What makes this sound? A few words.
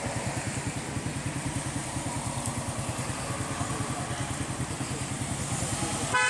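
motorcycle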